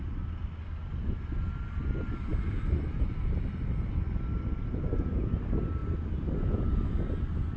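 Wind buffeting the microphone in gusts, with the thin, steady whine of a small electric RC foam plane's motor and propeller flying overhead, wavering slightly in pitch.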